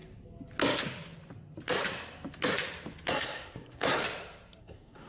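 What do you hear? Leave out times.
Hand-held framer's point driver firing points into the back of a picture frame.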